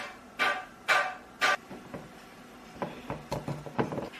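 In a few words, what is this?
knocking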